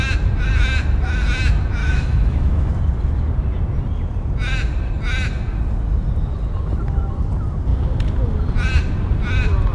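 A bird giving harsh cawing calls in three bunches: four calls, then two, then about six, each call short.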